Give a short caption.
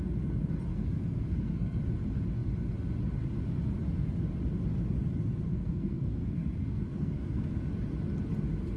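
Cabin noise inside a Boeing 737-700 on final approach, heard at a window seat over the wing: a steady low rumble of airflow and CFM56-7B engines at approach power, with a faint steady whine from the engines.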